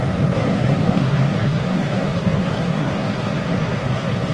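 Bus engine idling steadily, heard from inside the bus.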